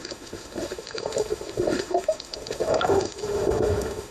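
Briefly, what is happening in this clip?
Underwater water sounds picked up through a dive camera's housing: swishing and bubbling in irregular bursts.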